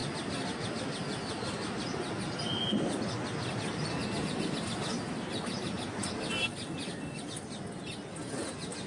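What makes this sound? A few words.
parakeet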